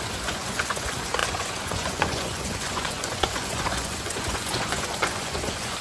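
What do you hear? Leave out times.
Wood fire crackling and pig's liver sizzling on a wire grill over it: a steady patter of small pops and crackles.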